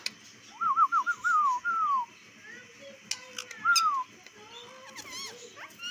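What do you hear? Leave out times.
Rose-ringed parakeets calling: quick runs of short arched, whistly notes, each run ending in a longer falling note, with more brief chirps later. Scattered sharp clicks sound in between.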